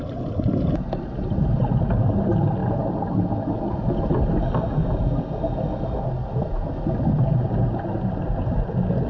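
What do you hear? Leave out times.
Muffled underwater noise picked up by a dive camera in its housing: uneven low rushing and gurgling of water and a scuba diver's exhaled bubbles, swelling and fading.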